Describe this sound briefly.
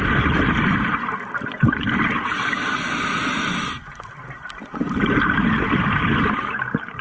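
Scuba diver breathing through a regulator underwater.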